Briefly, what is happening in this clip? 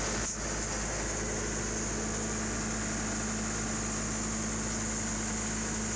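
Farm machinery running steadily while feed pellets are unloaded from a bulk bag, a constant engine-like hum.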